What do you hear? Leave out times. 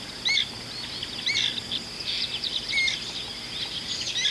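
Birds chirping and calling in many short, quick notes, over a steady high-pitched whine.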